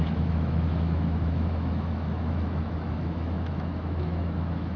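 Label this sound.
diesel locomotive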